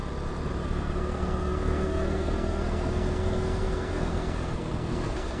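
Honda Pop 110i's small single-cylinder engine running at a steady cruise, its pitch slowly rising as the bike gains a little speed, under a heavy low rumble of wind and road noise.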